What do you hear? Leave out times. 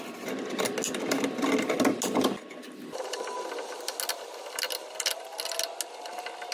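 A hand screwdriver backing out the screws of a wooden cabinet door's metal hinges: small metal clicks and scrapes of the driver and hardware.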